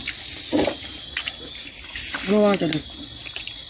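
Steady high-pitched drone of night insects, with a few light clicks of a wooden spoon against a stainless steel bowl while eating and a brief hummed sound from the eater about two and a half seconds in.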